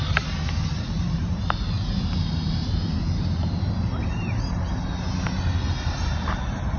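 Electric motor and propeller of a Volantex Trainstar Mini RC plane flying overhead: a faint high whine that rises and falls in pitch as it passes. A low rumble of wind on the phone's microphone is louder than the plane.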